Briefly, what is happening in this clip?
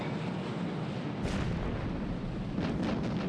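A warship's heavy deck guns firing.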